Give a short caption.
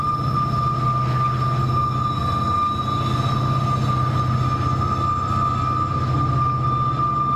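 Heavy coal train crawling uphill over a steel trestle: the wheels give a steady high-pitched squeal over the low drone of the diesel locomotives working hard and the rumble of loaded coal hoppers.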